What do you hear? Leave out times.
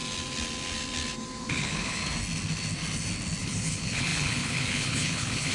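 Handheld electric angle grinder running and grinding into a block of white stone: a steady high whine over a coarse hiss.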